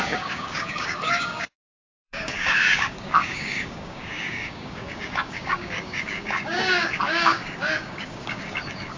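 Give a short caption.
Ducks quacking over and over in a dense chorus of overlapping calls, with chickens clucking among them.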